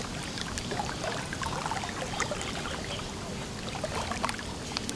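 Small waves lapping at the lakeshore: a quiet, steady wash of water broken by many small, irregular splashes.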